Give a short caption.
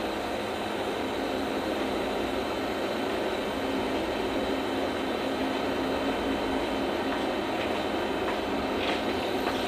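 A small electric motor running steadily with a hum and a higher whine.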